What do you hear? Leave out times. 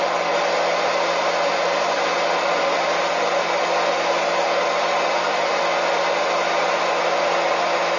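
Small electric transfer pump running steadily, pushing propylene glycol antifreeze from a bucket through a hot-water heating zone and back out a return hose to flush the air out.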